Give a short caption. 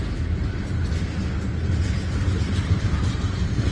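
Freight train of tank cars rolling past: a steady rumble of steel wheels on rail, with scattered light clicks.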